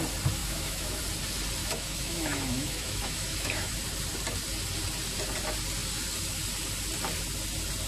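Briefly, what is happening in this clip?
Chicken, cauliflower and baby corn sizzling steadily in oil in a nonstick frying pan while a wooden spatula stirs and turns them.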